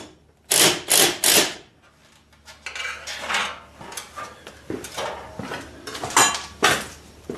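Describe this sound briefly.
DeWalt cordless drill fastening a bolt on a garage door opener's door arm, run in short trigger bursts: two quick runs of four loud rattling pulses.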